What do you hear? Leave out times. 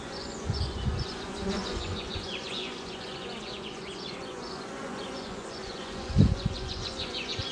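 Honeybees buzzing at the hive entrance, a steady hum from many workers landing and taking off.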